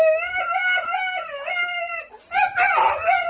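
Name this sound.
dog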